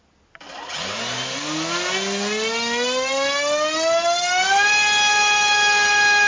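Tarot TL3723 1700 kV brushless motor spinning a 7x5 propeller on a thrust stand. It starts about half a second in with a whine that climbs steadily in pitch for about four seconds, holds at its top speed for about two seconds while pulling about 2.7 kg of thrust, then winds down near the end.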